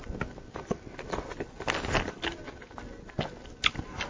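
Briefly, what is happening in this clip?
Close chewing and biting of a person eating, with scattered short crunches and clicks at an uneven pace.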